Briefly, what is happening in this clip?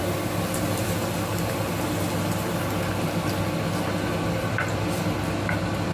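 Century egg, garlic and chili bean sauce sizzling in a nonstick pan while a spatula stirs and scrapes, with a few sharp taps of the utensil against the pan, over a steady low hum.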